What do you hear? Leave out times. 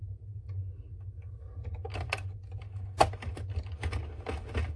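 Addi Express Kingsize circular knitting machine turned by its hand crank, its needles clicking and clattering in short, irregular runs.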